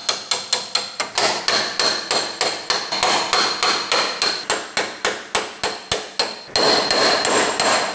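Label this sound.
hammer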